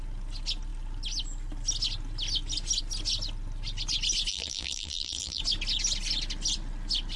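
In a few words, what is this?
sparrow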